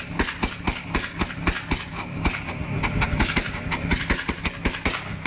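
Ford modular V8 pickup engine held on the rev limiter, cutting in and out in sharp pops about four or five times a second. Near the end the pops stop and the engine settles into a smoother, steady run.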